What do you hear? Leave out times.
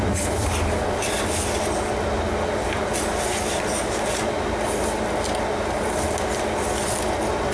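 Paper pages, pockets and tags of a handmade junk journal rustling and brushing as hands turn and handle them, in short scattered strokes over a steady low hum.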